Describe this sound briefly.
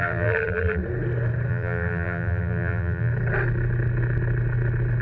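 Metal lathe running steadily with a constant motor hum while it turns a velocity stack in the chuck.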